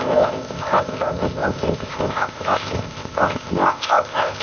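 Sled dogs barking, a quick irregular run of short barks, several a second.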